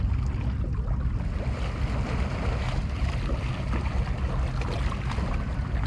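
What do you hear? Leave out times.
Sea water washing against the rocks of a breakwater, swelling into a few hissy surges, over a steady low rumble.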